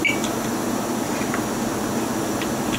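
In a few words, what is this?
multimeter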